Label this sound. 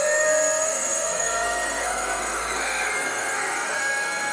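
electric motor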